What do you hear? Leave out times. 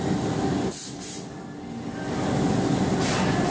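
Foltex AT230 BH towel and garment folder running while folding scrub suits: a steady mechanical drone carrying a few steady tones.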